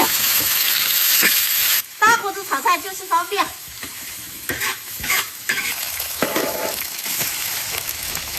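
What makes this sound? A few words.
frying food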